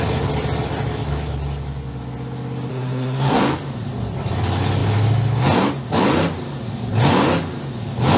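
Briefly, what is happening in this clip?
2009 Boostpower 625 hp V8 marine racing engine running on an engine dyno through open tube headers.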